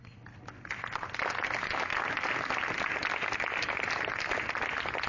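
Crowd applauding: the clapping starts about a second in, grows louder, and then keeps up steadily.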